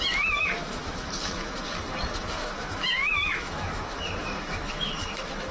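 Two short, wavering animal calls about three seconds apart, with a couple of fainter short calls near the end.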